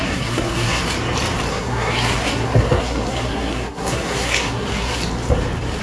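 Gloved hands squishing and kneading raw ground beef mixed with egg, onion and breadcrumbs in a glass bowl: a soft wet squelching, with a couple of light knocks and a steady low hum underneath.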